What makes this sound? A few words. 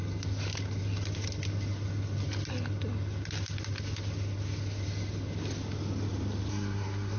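plastic packet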